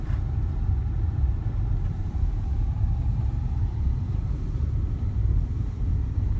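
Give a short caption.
Low, steady engine and road rumble of a vehicle driving slowly, heard from inside its cab.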